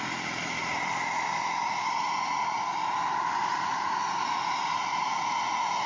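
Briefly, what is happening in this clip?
Large radio-controlled scale helicopter running steadily as it lifts off and flies low.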